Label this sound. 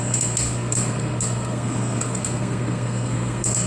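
coffee roaster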